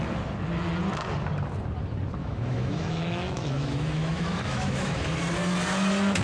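Mitsubishi Lancer Evolution rally car's turbocharged four-cylinder engine revving hard through a corner. Its pitch climbs and drops several times with gear changes and throttle lifts, and there are a few sharp cracks near the end.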